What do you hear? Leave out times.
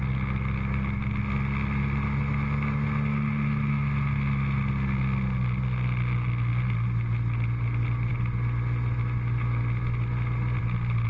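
Vehicle engine running steadily.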